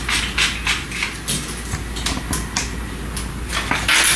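Small clicks and scrapes of a plastic shower brush head being screwed onto a metal shower hose fitting, with a louder short rasp about four seconds in as pliers grip the hose nut to tighten it.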